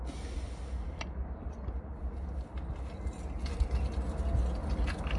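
A bunch of keys jingling lightly with a few scattered clinks, more of them in the second half, over a faint low rumble.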